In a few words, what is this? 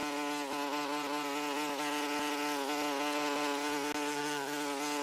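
wasp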